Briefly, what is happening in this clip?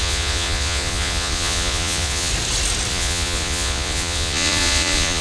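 Empty flat container wagons of a freight train rolling past: a steady, loud rumble of wheels on the rails.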